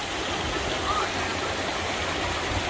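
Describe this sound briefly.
Mountain stream rushing over granite boulders: a steady, even rush of water, with a couple of faint knocks.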